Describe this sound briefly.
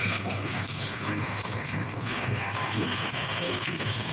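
Dry straw rustling and crackling as armfuls of it are gathered, lifted and carried.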